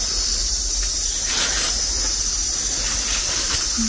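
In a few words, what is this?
insects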